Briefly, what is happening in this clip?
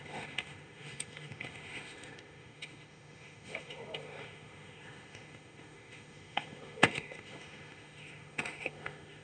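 Hands pressing and patting soil around seedlings in plastic flower pots.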